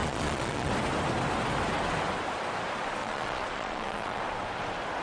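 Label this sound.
waves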